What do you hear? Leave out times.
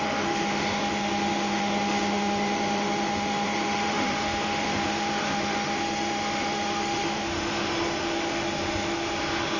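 Electric pressure washer running steadily: the motor and pump hum under the hiss of the water jet blasting Aircraft Remover paint stripper off a bare metal mini bike frame.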